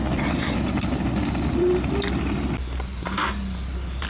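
Water boiling in a pot on a camp burner, a steady low bubbling rumble that stops abruptly about three seconds in. A few light clinks of tableware come on top of it.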